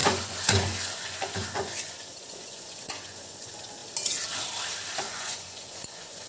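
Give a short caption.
Chicken pieces and onions sizzling in a wok, a metal spatula stirring and scraping them against the pan with irregular clinks over a steady hiss. The meat is being dry-fried (kosha) in oil with onions, no water added yet.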